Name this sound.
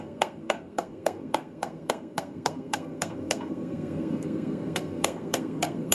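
hammer on anvil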